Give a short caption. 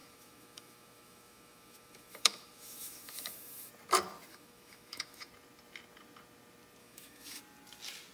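Scattered light clicks and knocks of a flathead screwdriver and hands working at the fill screw of an outboard's tilt-and-trim reservoir.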